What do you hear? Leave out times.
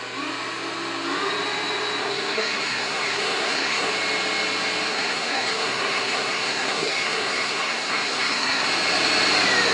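KitchenAid stand mixer with a wire whisk beating eggs to a foam.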